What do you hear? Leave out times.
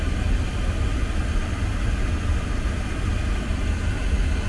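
Boeing 777-300ER cabin noise in flight: a steady low rumble with an even airflow hiss above it.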